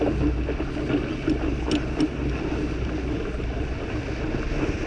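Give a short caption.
Water rushing and spraying past the hull of a small sailboat sailing fast in a fresh breeze, mixed with wind noise. It is a steady rushing sound with scattered faint ticks.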